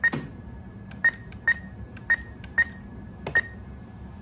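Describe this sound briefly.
Diebold ATM keypad beeping: about seven short, high beeps as the side buttons are pressed.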